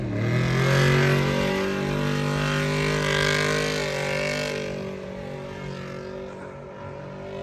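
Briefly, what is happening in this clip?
Car doing a burnout.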